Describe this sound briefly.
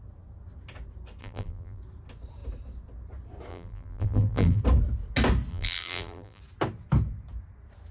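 Intermittent clicks, knocks and clatter of hand-tool work on an aluminium frame.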